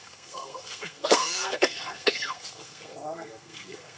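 Infant macaque crying: a few short shrill squeals and whimpers, loudest just over a second in, with a falling whine near the end.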